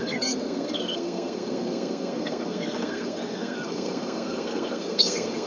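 Small birds chirping in short, high calls scattered over a steady low outdoor hum, with a sharp click a little after five seconds in.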